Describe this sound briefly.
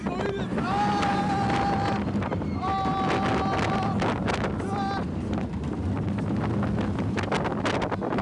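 Roller coaster ride heard from a seat on the moving train: wind rushing over the microphone and the train's rumble on the track.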